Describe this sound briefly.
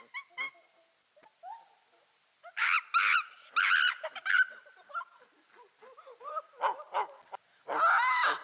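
Several voices making wordless, bending vocal cries in four loud bursts, with scattered smaller cries between them.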